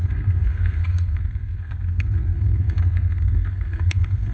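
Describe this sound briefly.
Steady low rumble of wind buffeting and road vibration picked up by a seat-post-mounted GoPro Hero 2 in its housing on a moving bicycle.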